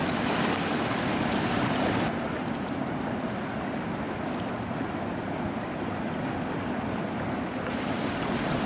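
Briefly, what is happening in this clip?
River in flood, its flow greatly risen, rushing in fast, churning brown rapids with a steady roar of water.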